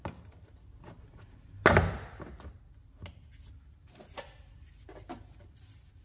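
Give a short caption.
Metal hand tools and parts being handled: scattered clinks and knocks at irregular intervals.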